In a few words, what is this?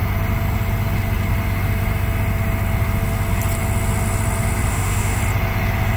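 forage harvester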